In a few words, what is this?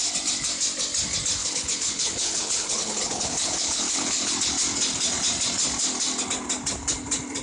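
motorcycle engine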